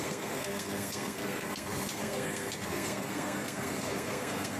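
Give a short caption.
Paper mailer bag-making machine running: a steady mechanical clatter of many quick, irregular clicks over a low hum.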